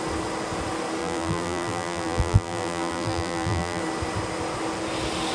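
Steady whirring ventilation noise with a constant low hum, with two soft low thumps in the first half.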